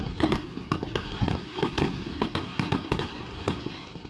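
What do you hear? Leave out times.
Fireworks display.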